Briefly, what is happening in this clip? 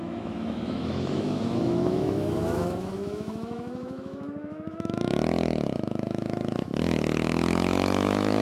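Sport motorcycles passing one after another through a canyon corner, each engine revving up in rising pitch with short drops at the upshifts. Several bikes go by in turn.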